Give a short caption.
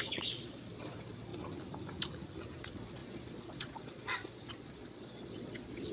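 A steady high-pitched drone of insects, crickets or cicadas.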